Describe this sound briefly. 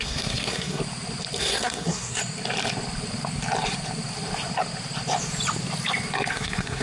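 Young cattle eating feed out of a plastic bucket: faint, irregular crunching, snuffling and knocks as their muzzles work in the bucket.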